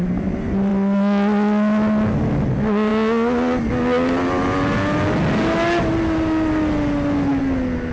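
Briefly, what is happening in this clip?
Triumph Daytona 675 three-cylinder engine at racing speed, recorded on board. It is loud throughout, and its pitch rises and falls with acceleration, gear changes and braking.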